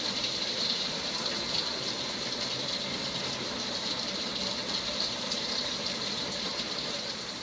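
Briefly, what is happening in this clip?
Water gushing into the stainless-steel drum of an LG WT7800 top-load washer as it fills for a tub-clean cycle.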